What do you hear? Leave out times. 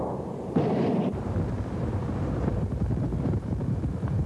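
Artillery shelling.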